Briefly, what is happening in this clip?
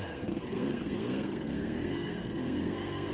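Enduro dirt bike engine revving up and down over and over as it rides a rough, muddy trail, heard close up from on board.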